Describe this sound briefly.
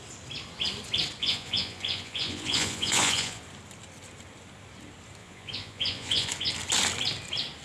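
A bird calling in three runs of about ten quick, evenly repeated high chirps. Between the runs there are short clicks and rustles of chilli-plant leaves and stems as the ripe pods are picked by hand.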